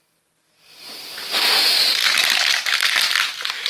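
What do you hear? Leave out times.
Water poured from a plastic bottle splashing over a man's head, with loud crackling and crinkling as it runs and the bottle is squeezed.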